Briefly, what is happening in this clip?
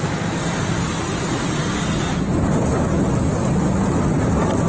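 Hot rolling mill for steel bar running: a loud, steady industrial din of roller tables and mill machinery.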